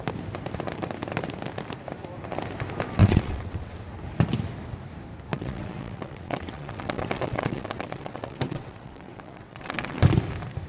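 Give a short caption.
Aerial fireworks shells bursting in a display, with a dense run of sharp crackles and pops.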